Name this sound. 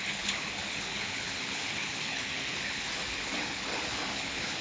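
metal bracket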